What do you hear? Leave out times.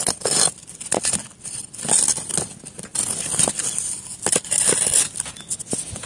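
Irregular crunching and scraping close to the microphone, footsteps on loose dirt and concrete rubble, in quick uneven crackles with no steady rhythm.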